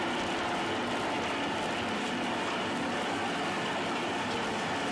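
Steady rushing roar of a commercial kitchen's gas burners running at high flame under a kadai.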